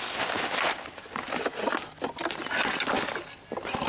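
Scattered clicks, knocks and rustling of camping gear being handled and unpacked from a loaded motorcycle's luggage.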